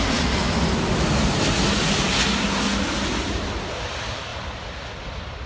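Jet roar of an Airbus A350-900's Rolls-Royce Trent XWB turbofans just after the airliner passes low overhead on final approach. The roar is loud for the first three seconds or so, then fades as the aircraft moves away, with some wind noise on the microphone.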